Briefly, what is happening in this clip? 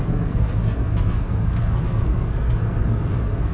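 Steady low mechanical hum of building HVAC equipment running, with a few faint knocks.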